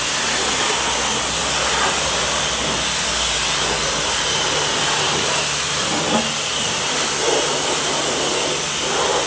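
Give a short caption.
High-pressure washer jet spraying water over a car's body, a loud steady hiss with a low hum under it: the pre-wash rinse that knocks dust and grit off before foam is applied.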